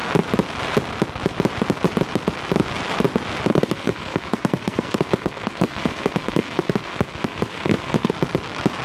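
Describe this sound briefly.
A rapid barrage of aerial firework shells bursting.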